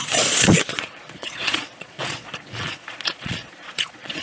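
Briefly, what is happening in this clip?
Bites into a juicy Jazz apple, close to the microphone.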